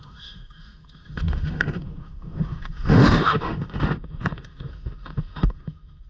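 River water sloshing and splashing as a hand works in it, in irregular bursts with scrapes and knocks, the loudest splash about three seconds in.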